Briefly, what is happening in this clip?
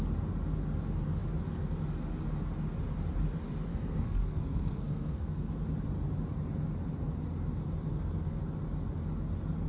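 Steady low rumble of a car driving at highway speed, heard from inside the cabin: engine and tyre road noise.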